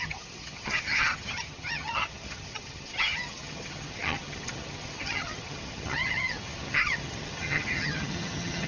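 Coonhound giving a string of short, high yelps and barks at a raccoon in the brush at the base of a tree, roughly one to two a second and unevenly spaced.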